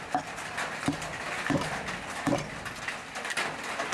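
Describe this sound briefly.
Steady rain, with a cleaver chopping through raw ribs on a thick wooden chopping block.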